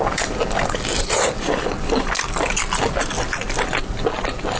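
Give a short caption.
Close-miked eating sounds: chewing and biting into saucy braised pork, and plastic-gloved hands pulling the meat apart, heard as an irregular run of short clicks over a steady low hum.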